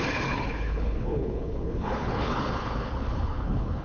This is the sound of Oliver Henry, June Moulder and Janet Robertson of the Shetland Wool Brokers judging wool on the hoof at the Shetland Flock Book. This involves checking the fleeces of sheep in their pens and judging their quality. You can only hear them faintly in this recording - the other sounds are a cow that was also in the Auction Marts, the sounds of the metal gates clanging, and a ram that was baaing.